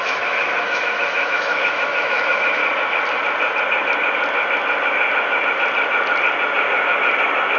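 Model HST's DCC sound decoder playing a Paxman VP185 diesel engine sound through the locomotive's small onboard speaker, running steadily as the train slows. A brief louder sound comes near the end.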